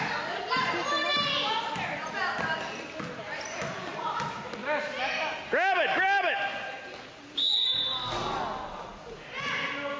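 Basketball dribbled and bounced on a gym floor during a children's game, with children and adults shouting throughout. A short steady whistle blast comes about seven and a half seconds in.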